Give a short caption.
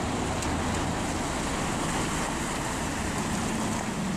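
City street traffic: road vehicle engines running steadily, with a continuous hiss of tyres on a wet road.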